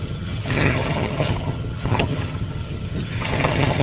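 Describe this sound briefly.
A hand swishing and squishing through thick soap suds in water-filled sink, in uneven bouts of sloshing, over a steady low hum.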